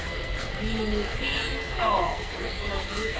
Cianjin District, Kaoshiung - inside the Trains
inside the MRT train, Sony PCM D50 + Soundman OKM II
高雄市 (Kaohsiung City), 中華民國, 20 April 2013, ~19:00